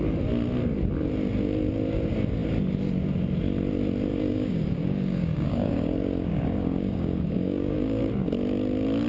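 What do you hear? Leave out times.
Motocross bike engine heard on board while riding a dirt track, its revs climbing and dropping over and over as the rider accelerates and backs off.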